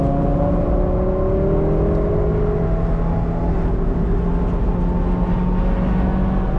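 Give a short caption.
Open-top Toyota MR2 Spyder driving at speed.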